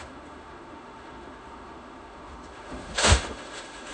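Low background, then about three seconds in a single loud thump with a short rustle as the heavy plush fabric of an oversized hooded blanket brushes against the microphone.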